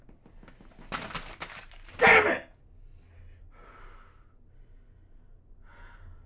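A person's loud gasp about two and a half seconds in, just after a short noisy rush of breath, followed by two softer breaths.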